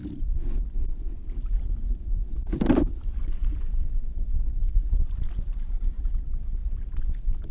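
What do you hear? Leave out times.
Kayak paddle strokes splashing through shallow water, over a steady low rumble of wind on the microphone.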